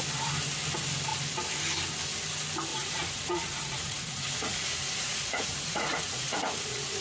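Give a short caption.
Green peas sizzling steadily in hot mustard oil in an aluminium kadhai while boiled potato pieces are tipped in from a steel bowl and scraped and stirred with a metal spoon. The spoon clinks sharply against the bowl and pan a dozen or so times.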